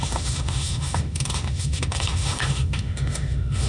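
Hands handling a paper sticker and peeling it from its backing sheet: faint scratchy rustling and rubbing, with one sharp click about two and a half seconds in, over a steady low hum.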